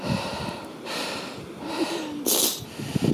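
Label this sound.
breathing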